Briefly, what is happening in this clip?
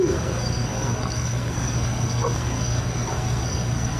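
An owl hooting.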